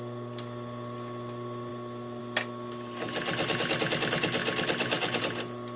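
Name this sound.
sewing machine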